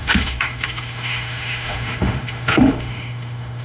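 A wooden lattice pet gate knocked and rattled open, then a small dog's claws tapping on a hardwood floor as it walks, with one louder knock about three seconds in.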